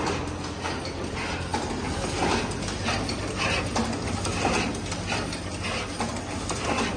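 Automatic two-pin power plug assembly machine running: mechanical clacks and clicks from its moving fixtures come about twice a second, over a steady hum.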